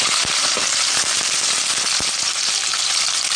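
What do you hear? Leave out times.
An egg frying in hot oil in a pan, sizzling with a steady dense crackle of small spattering pops as the white bubbles and its edges brown.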